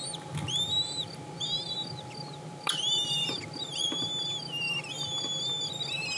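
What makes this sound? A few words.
kestrel chick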